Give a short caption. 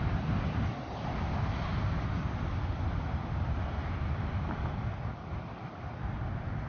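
Jet engines of a LAN Boeing 787 spooling up for takeoff: a whine rises slowly in pitch.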